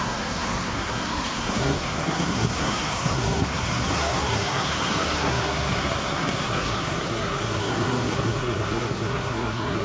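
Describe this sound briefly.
JCB Fastrac 4220's 6.6-litre six-cylinder diesel running steadily under load.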